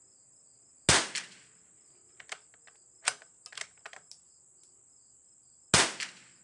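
Two .22 LR rifle shots from a CZ452 Varmint bolt-action rifle, about five seconds apart, each a sharp crack with a short echo. A few lighter clicks come between them.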